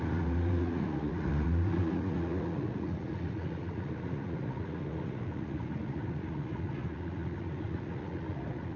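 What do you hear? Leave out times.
Someca combine harvester engine running at idle, a steady hum.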